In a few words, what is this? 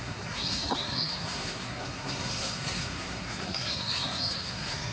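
animal calls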